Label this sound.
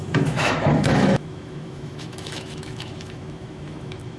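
eating fries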